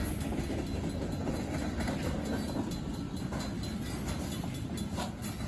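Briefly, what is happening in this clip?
Freight cars of a Union Pacific mixed freight rolling through a grade crossing.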